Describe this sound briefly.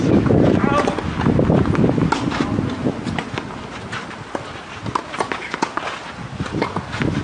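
Tennis rally on a clay court: sharp racket-on-ball strikes and players' footsteps on the clay, with indistinct voices in a few short stretches.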